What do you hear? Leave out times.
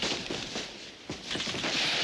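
Rifle gunfire in a film battle: many shots in quick succession.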